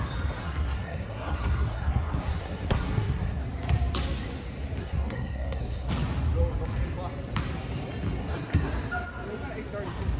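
Volleyballs being hit and bouncing on a hardwood gym floor during a spiking drill: irregular sharp slaps and thuds, about one every second or two, echoing in the large gym. Short high squeaks of sneakers on the court are mixed in.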